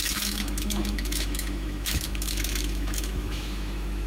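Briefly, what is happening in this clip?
Knife cutting a rolled pastry log on parchment paper.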